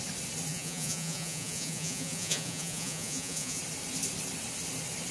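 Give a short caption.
A steady rushing hiss with a low hum beneath it, unchanging throughout, with a few faint light ticks.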